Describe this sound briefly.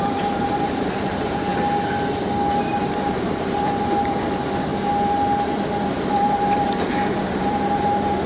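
Steady machinery drone from a large container ship passing close by, with a constant high whine running through it and a lower hum beneath.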